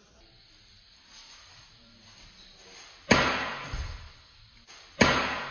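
Two loud, sudden thuds about two seconds apart, each followed by a smaller second knock.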